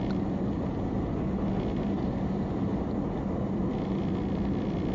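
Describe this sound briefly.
Steady low rumble of vehicle engine noise with a constant hum.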